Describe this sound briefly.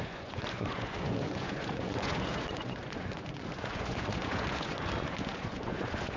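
Heavy rain pouring in strong wind gusts, the wind buffeting the microphone.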